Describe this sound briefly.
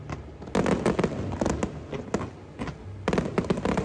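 Fireworks display going off.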